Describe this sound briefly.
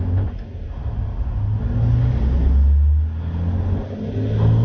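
Emissions-deleted Cummins 6.7-litre inline-six turbo-diesel in a six-speed manual pickup, heard from inside the cab as it pulls through the gears.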